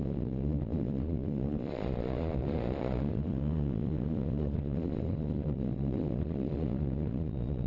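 Steady wind buffeting on a bicycle-mounted camera's microphone while riding. A passing car's tyre noise swells briefly about one and a half to three seconds in.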